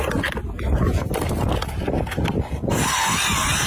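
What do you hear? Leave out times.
Remote-control toy car driving on a paved path. Its small electric motor whines, rising and falling in pitch with the throttle, over a steady rumble of its tyres rolling and scraping on the ground.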